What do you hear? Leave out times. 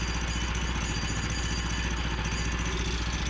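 Woodland Mills portable bandsaw mill running under load, its band blade sawing lengthwise through an alder log.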